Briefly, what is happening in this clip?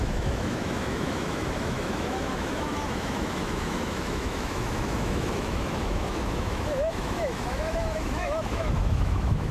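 Small waves breaking and washing up a sandy beach, a steady surf, with wind buffeting the microphone in gusts.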